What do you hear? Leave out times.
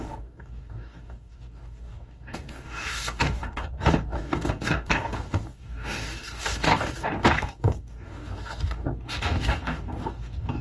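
Pages of a thick paperback book being leafed through: an irregular run of short, papery swishes and flutters.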